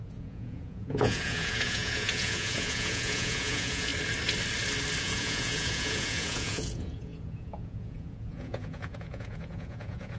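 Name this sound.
water tap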